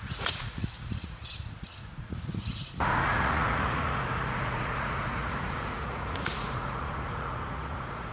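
Two golf chip shots with an iron, each a single sharp click of the clubface striking the ball, about six seconds apart. From about two and a half seconds in, a steady low hum runs underneath and slowly fades.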